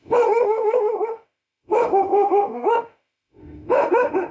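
Black-and-tan local-breed dog giving three long, howling barks, each about a second, wavering up and down in pitch.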